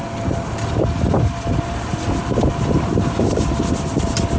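Boat motor running steadily at trolling speed, a low rumble with a thin steady whine, while wind buffets the microphone and irregular thumps come through.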